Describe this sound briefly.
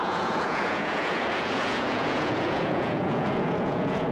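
Rear-engined jet airliner climbing out after takeoff, its jet engines running loud.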